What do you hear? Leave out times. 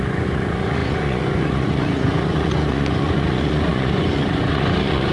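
Jet roar of a B-52H Stratofortress's eight turbofan engines, growing steadily louder as the bomber closes in, over a steady droning hum.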